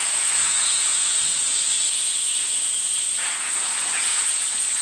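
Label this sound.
air hiss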